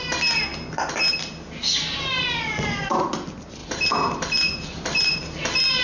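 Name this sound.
cat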